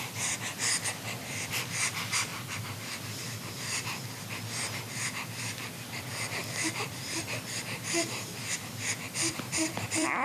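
Soft, regular patting on a newborn's back, about two pats a second, while he is being burped, with faint breathing and small grunts from the baby.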